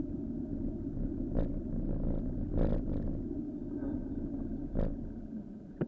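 Steady low rumble of street traffic and wind on a bicycle-mounted camera's microphone while riding, with four short, louder bursts of noise.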